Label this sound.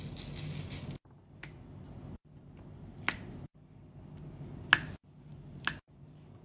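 drill pen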